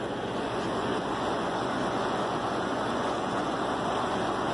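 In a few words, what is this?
farm machinery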